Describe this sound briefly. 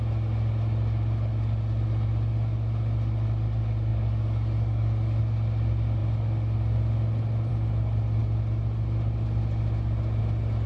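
Sugarcane harvester and the haul truck beside it running steadily, a constant low diesel engine drone.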